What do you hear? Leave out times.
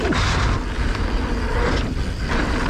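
Mountain bike riding fast down a gravel trail: steady wind rush on the microphone with the knobby tyres rolling and crunching over loose dirt and stones.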